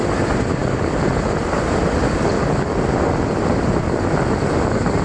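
Wind buffeting the microphone in a moving auto-rickshaw, a steady heavy rumble over the vehicle's running and road noise.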